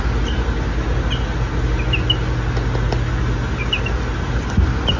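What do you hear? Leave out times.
Baby chicks peeping softly: short, high cheeps that fall in pitch, scattered through, with a few light taps.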